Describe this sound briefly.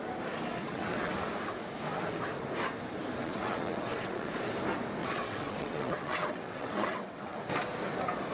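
Injection moulding machine and its servo take-out robot running in a noisy exhibition hall.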